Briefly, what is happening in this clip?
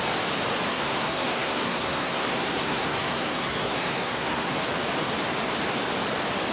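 Steady rushing of water in a narrow rock gorge: waterfalls spilling down the gorge walls and the Breitach river running below.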